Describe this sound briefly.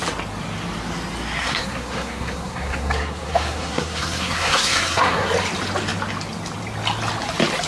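Water swishing and trickling in repeated strokes as a pole-mounted pool cleaning head is swept through the pool water.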